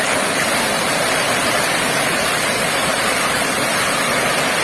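Steady rushing of water from a small cascade pouring into a shallow stream.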